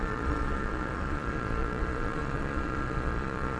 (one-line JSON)
{"title": "Hopfenstraße, München, Deutschland - office building air conditioning at night (outside)", "date": "2020-07-06 23:14:00", "latitude": "48.14", "longitude": "11.56", "altitude": "536", "timezone": "Europe/Berlin"}